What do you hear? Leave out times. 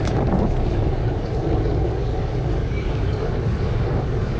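Wind buffeting an action camera's microphone as it moves outdoors: a steady, heavy low rumble, with faint scattered clicks through it.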